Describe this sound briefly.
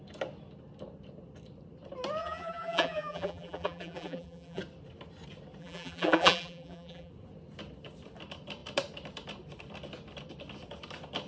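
Knocks and clatter of particleboard chair panels being handled during assembly.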